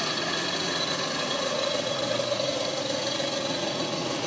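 Belt sander running steadily, with no work held against the belt: a constant motor hum and belt whir.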